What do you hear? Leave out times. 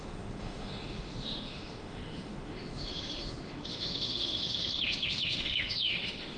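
Swallows twittering in many short chirps over a faint steady hiss of wind.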